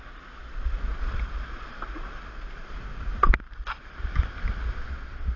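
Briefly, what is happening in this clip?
Whitewater rushing down a steep rocky creek.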